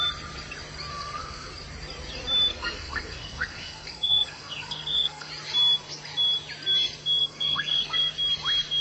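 Birds calling in forest. One repeats a short high note over and over from about halfway, speeding up to about three a second, among scattered short falling chirps over a steady high drone.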